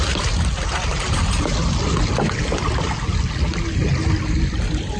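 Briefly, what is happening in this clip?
Steady low wind rumble on the microphone, with scattered light clicks and crinkles as a seasoning shaker is set down and a trout is handled on aluminium foil.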